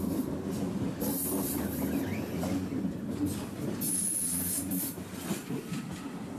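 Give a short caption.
ICE high-speed train departing and running past at low speed.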